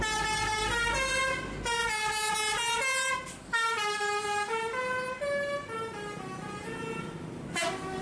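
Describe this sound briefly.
Tour coaches' diesel engines running as the buses drive past.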